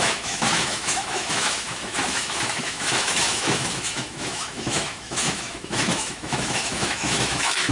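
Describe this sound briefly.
Small net-enclosed trampoline being bounced and scrambled on by a puppy and a child: irregular soft thumps and rustles of the mat and net.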